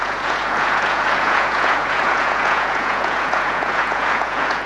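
Audience applauding, a dense patter of many hands that builds up quickly at the start and holds steady.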